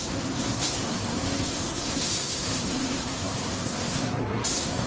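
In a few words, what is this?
spray gun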